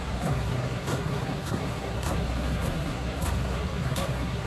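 A chef's knife chopping fresh coriander leaves on a plastic cutting board: uneven sharp knocks, about two a second, over a steady low hum.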